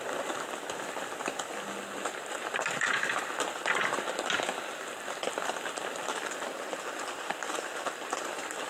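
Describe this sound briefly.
Two red deer stags fighting during the rut, their antlers clattering and clacking together in three spells of sharp clicks and knocks.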